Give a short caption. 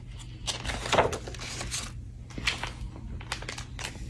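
A hardcover picture book being handled, its cover and pages rustling and crinkling as it is opened and leafed to the first page, in two spells of short rustles.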